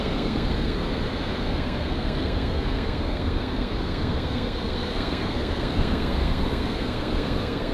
Lüdao Township, Taitung County - Inside the cave
Inside the cave, Sound of the waves